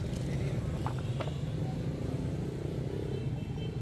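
Steady low rumble of road traffic, with two light knocks about a second in.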